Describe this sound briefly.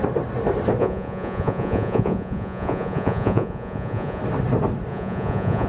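Inside a JR Kyushu 783 series limited-express electric train under way: a steady rumble of wheels on rail with a low hum and irregular clicks over rail joints.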